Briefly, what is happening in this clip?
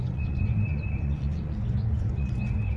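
Outdoor woodland ambience: a steady low hum under faint bird chirps.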